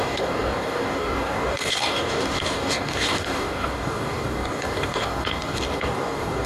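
Scattered sharp clicks and crackles over a faint steady hum. A quick cluster comes about one and a half seconds in, and single clicks follow every second or so.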